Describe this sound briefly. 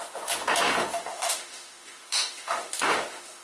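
Hand tools working on a truck engine: a run of irregular metal clicks, taps and knocks as sockets and a ratchet are handled.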